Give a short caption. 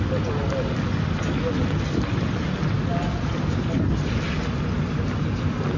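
Street noise on a wet road: steady traffic rumble and wind on the microphone, with scattered distant voices.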